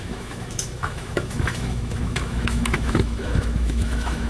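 Scattered light clicks and taps of a handheld camera being carried while walking, over a low rumble that grows louder about two seconds in, when a faint steady hum also joins.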